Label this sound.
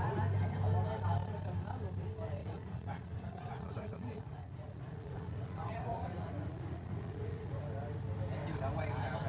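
cricket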